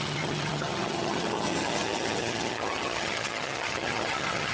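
Off-road 4x4's engine pulling at low revs under load as the vehicle crawls through deep mud ruts, its note rising slightly over the first couple of seconds, with a rushing of tyres and mud throughout.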